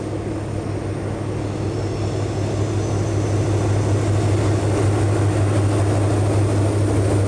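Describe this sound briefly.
Two BB 67400-family diesel locomotives coupled together hauling a loaded steel-coil freight train, their engines a steady low drone.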